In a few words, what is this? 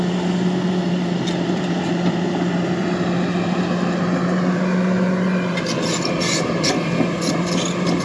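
excavator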